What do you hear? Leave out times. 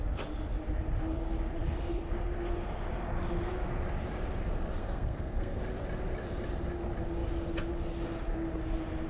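A small motor whining steadily on a moving ride.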